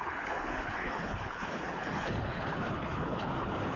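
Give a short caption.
Seawater splashing and sloshing close around a GoPro, with wind on the microphone.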